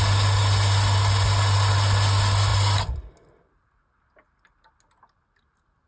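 Metabo electric water pumping station running with a steady low hum, then shutting off abruptly about halfway through with a click, as its pressure switch cuts out once the system reaches pressure. A few faint ticks follow.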